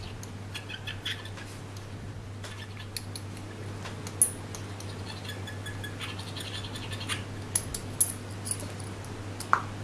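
Small clicks and taps of a metal tool and a small glass jar being handled on a table, with brief faint scraping from stirring the graphite-and-alcohol slurry, and one short high squeak about nine seconds in. A low steady hum runs underneath.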